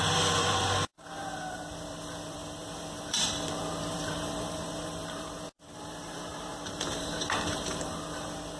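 Low, steady electrical mains hum, cutting out briefly twice, with a sharp click about three seconds in and another about seven seconds in.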